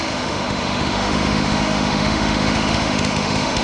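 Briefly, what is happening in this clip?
Stihl chainsaw running and cutting wood.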